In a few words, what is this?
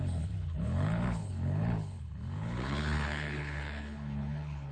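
UTV engine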